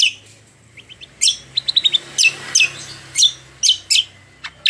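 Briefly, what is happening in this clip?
A caged cucak kombok (kecial kombok) songbird calling in bouts of rapid, sharp, high chirps, with brief pauses between the bouts.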